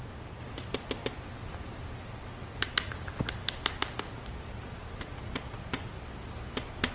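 Cockatiel pecking at the plastic buttons of a TV remote with its beak: faint, irregular clicks in small groups, with a quick run of about ten near the middle.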